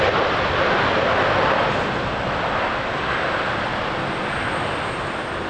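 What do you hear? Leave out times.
Japan Airlines Boeing 787-9 Dreamliner with GEnx turbofan engines roaring during its landing rollout, as the jet slows on the runway with its spoilers deployed.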